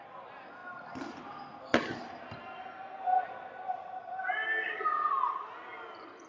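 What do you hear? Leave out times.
Dodgeballs bouncing and smacking on a hardwood gym floor, a handful of sharp thuds scattered through.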